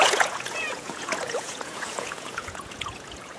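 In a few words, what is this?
water splashing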